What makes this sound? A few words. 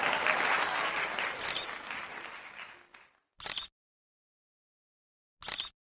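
applause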